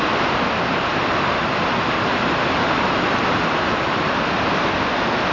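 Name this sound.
river weir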